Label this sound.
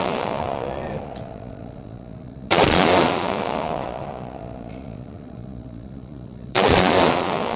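rifle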